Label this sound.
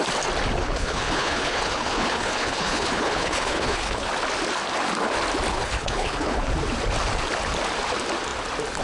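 water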